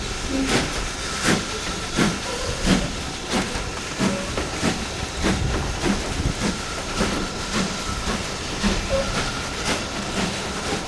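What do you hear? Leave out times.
Steam locomotive pulling a train away from the platform at low speed.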